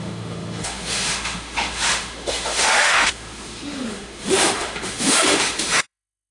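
A few brief rustling, scraping handling noises over a low steady hum, cutting off abruptly near the end.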